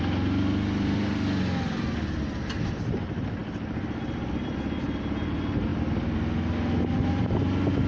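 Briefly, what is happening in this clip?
Engine of the vehicle carrying the camera, running on the move.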